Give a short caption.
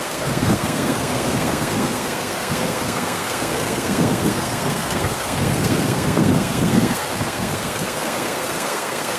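Heavy wind-driven summer rain pouring steadily, with low rumbles of thunder several times.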